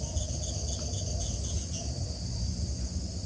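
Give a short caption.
Crickets chirping at night: a steady high trill.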